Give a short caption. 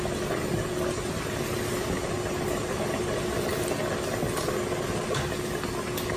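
Pot of soup boiling on an electric stovetop.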